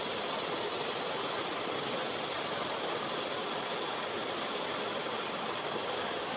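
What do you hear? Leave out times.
A steady, high-pitched drone of an insect chorus.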